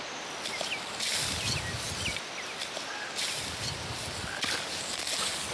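Footsteps swishing through tall grass: a series of brief rustling swishes, with one sharp snap about two-thirds of the way in.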